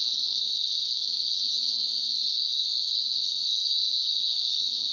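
Cicada singing: one loud, continuous high-pitched buzz that holds steady at a single pitch.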